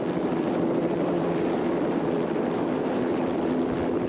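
Light helicopter running steadily as it lifts and climbs away with a crate slung beneath on a long line: a steady hum from the rotor and engine under a rushing noise.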